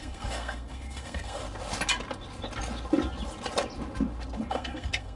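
Rubber bicycle inner tube being pulled out from between the tyre and rim: irregular rubbing and scraping, with a few scattered light knocks.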